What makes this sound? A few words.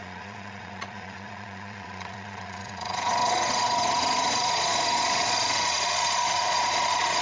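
lathe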